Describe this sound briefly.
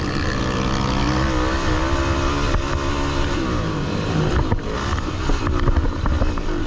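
Motocross bike engines revving, their pitch rising and falling again and again with throttle and gear changes, with more than one engine heard at once at times.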